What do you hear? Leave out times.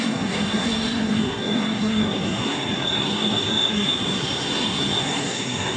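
Double-stack intermodal container train rolling past, its steel wheels squealing against the rails as the cars take the sharp curve: a steady, high-pitched squeal over the constant rumble of the passing well cars.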